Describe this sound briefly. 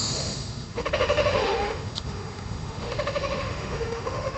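A flock of demoiselle cranes calling in flight.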